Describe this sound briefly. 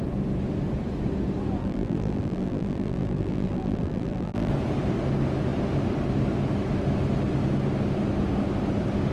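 Steady wind and low machinery hum on the open deck of a cruise ship, with faint passenger voices.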